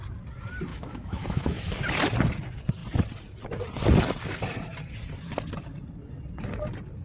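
Leaves and plant stalks rustling and brushing close to the microphone in irregular bursts, loudest about two and a half and four seconds in, with a few faint short chirps.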